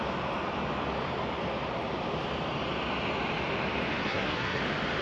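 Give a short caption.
Airbus A350-900's Rolls-Royce Trent XWB turbofans running at low taxi power, a steady, even rushing sound.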